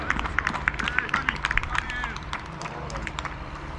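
Hand clapping and shouts of 'brawo' cheering a goal. The clapping is dense for the first couple of seconds, then thins out and quietens.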